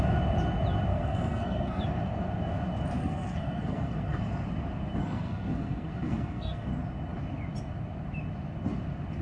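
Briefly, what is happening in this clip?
Freight train passing and moving away, a Norfolk Southern diesel locomotive at the rear following covered hopper cars: steady rumble of the engine and the wheels on the rails, with a faint steady ringing tone above it. The sound fades gradually as the locomotive draws away.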